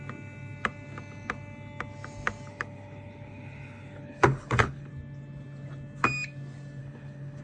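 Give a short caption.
Scattered clicks and knocks of hands handling a radio-controlled model yacht and its transmitter.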